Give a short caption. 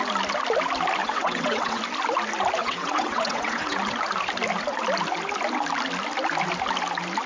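Running water trickling and splashing steadily, dense with small droplet-like ticks and no low rumble, used as the masking background of a subliminal affirmation track.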